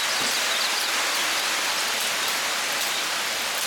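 Heavy rain falling, a steady hiss with scattered drips and taps.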